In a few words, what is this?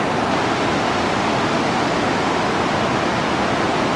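noise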